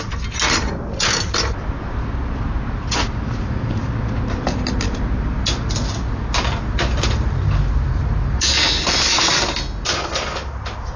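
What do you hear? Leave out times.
Metallic clinking and scraping as a hand wire-twisting hook ties steel tie wire around the joints of a rusty rebar cage.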